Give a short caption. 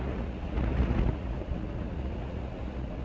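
Wind buffeting the microphone over motorcycle road noise on a moving escort bike.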